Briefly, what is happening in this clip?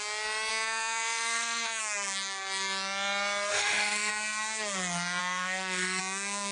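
Small two-stroke glow engine of a control-line model airplane running at full throttle in flight. Its pitch rises and falls over and over as the plane circles and manoeuvres.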